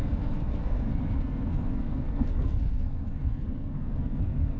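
Steady low rumble of tyre, road and engine noise from a van driving at highway speed, easing slightly as it moves onto an exit ramp.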